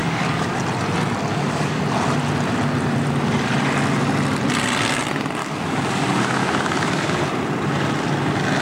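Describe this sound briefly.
A field of stock cars racing on a short oval, many engines running together in a loud continuous drone that swells and fades as cars pass.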